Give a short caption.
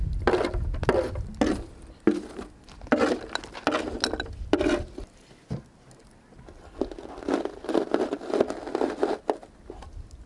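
Metal tongs raking and crunching through burnt charcoal on a steel fire pan.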